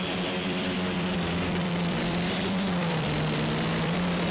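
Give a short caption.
The four brushless motors and propellers of an SK450 quadcopter, running with a loud, steady buzz as heard from the onboard camera.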